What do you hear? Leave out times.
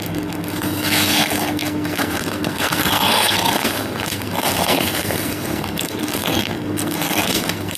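Packaging being opened by hand: plastic wrapping crinkling and packing tape being slit with a utility knife and torn, in irregular bursts with sharp clicks. A faint steady low hum runs underneath.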